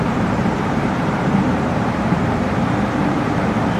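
Steady background noise, an even hiss with no speech and no distinct events.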